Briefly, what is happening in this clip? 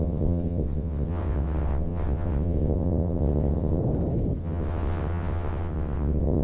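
Heavy wind buffeting on a GoPro's microphone while skiing downhill at about 27 km/h: a loud, steady rumble.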